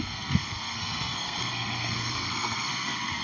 Sound effects > Vehicles
car passing 20
car, drive, vehicle